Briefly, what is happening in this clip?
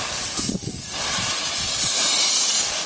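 The Coffee Pot steam motor coach pulling away from a standstill.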